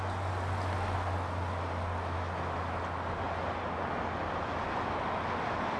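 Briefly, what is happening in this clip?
Steady road traffic noise from cars on a busy multi-lane road, with low engine hum that shifts in pitch as vehicles move.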